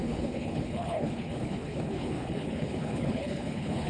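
Several go-kart engines idling together in a steady low drone, with faint voices behind them.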